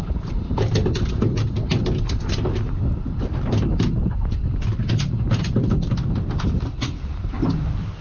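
Rapid, irregular clicks and taps over a steady low rumble, from handling a freshly landed crappie on an aluminium boat's diamond-plate deck.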